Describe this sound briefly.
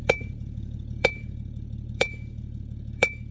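Short-handled sledgehammer striking rock, breaking it up.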